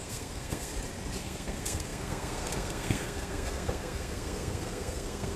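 Hyundai S Series escalator running: a steady mechanical rumble from the moving steps and drive, with a few light clicks.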